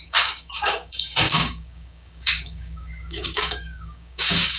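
Unpacking noises from a new microwave: clear plastic wrap crinkling and packing tape being pulled off the door and control panel, in a handful of short scratchy bursts. The loudest comes about one and a half seconds in, and a longer tearing hiss comes near the end.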